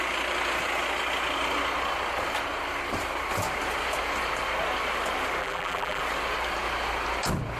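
Fire engine's engine idling steadily, heard close by as a firefighter climbs into the cab, with a few knocks about three and a half seconds in and the cab door slamming shut near the end.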